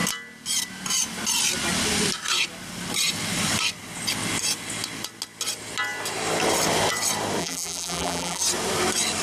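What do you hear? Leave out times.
Steel ladle stirring chopped ridge gourd in a metal kadai, with irregular scrapes and clinks of metal on metal.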